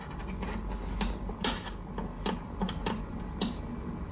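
Test-lead banana plugs being pushed into and fiddled in the sockets of a bench power supply: a string of irregular clicks and small knocks, the sharpest about a second in.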